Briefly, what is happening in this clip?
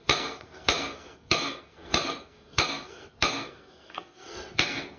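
Hand hammer striking a handled hot-cut chisel that is cutting straight down into a hot steel bar on the anvil, splitting the bar.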